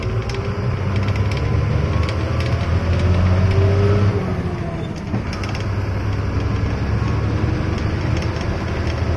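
Ashok Leyland 12-wheel truck's diesel engine running on the road, heard inside the cab as a steady low drone with a faint whine above it and scattered rattles. It grows louder about two and a half to three and a half seconds in.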